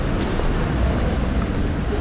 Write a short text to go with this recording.
Le calme de la cour intérieure du Musée des Beaux Arts avec sa fontaine . Difficile de s'imaginer au centre ville!